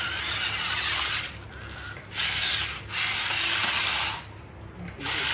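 Electric motors and plastic gearboxes of radio-controlled construction models whirring in four bursts of about a second each, over a steady low hum.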